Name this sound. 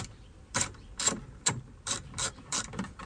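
ratchet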